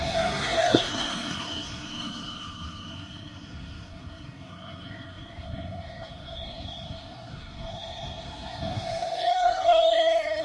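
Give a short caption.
Electric ducted fan of an F-5E model jet, a Wicked 4800 motor with the stock fan on a 3S lipo, whining steadily in flight.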